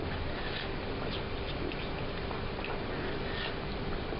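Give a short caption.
A cat chewing and biting into a slice of watermelon.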